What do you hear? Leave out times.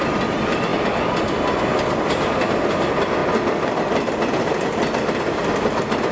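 Vintage New York City subway train of restored R17, R33 and R36 cars running past on an elevated line: a steady rumble of steel wheels on rail.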